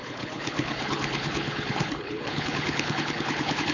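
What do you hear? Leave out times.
Electric domestic sewing machine running steadily, needle stitching through a paper template and two layers of fabric with a fast, even rhythm.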